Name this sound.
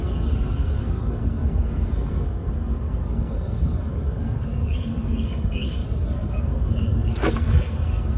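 outdoor ambience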